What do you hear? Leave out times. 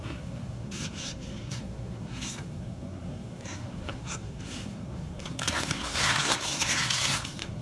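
A man chewing a bite of microwaved chicken burrito whose flour tortilla has gone hard: scattered soft crunches and crackles.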